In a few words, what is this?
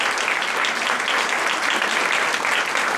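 audience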